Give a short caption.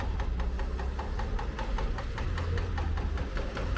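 Heavy engine of construction machinery running steadily, with a low rumble and a fast, even knocking.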